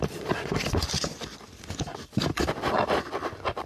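Lottery tickets and a clipboard being handled: a run of irregular clicks, taps and knocks with some paper rustle, as the tickets are clipped back onto the clipboard.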